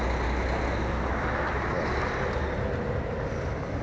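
Steady outdoor background noise with a low rumble, typical of vehicles around a truck yard; the rumble eases off about two seconds in.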